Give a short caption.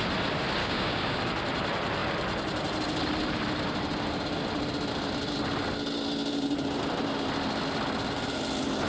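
Yamaha Banshee 350's twin-cylinder two-stroke engine running under the rider, revving up and down as the throttle is worked.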